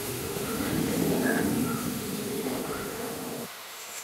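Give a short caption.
Outdoor ambience of birds chirping in short calls now and then over a low steady background noise.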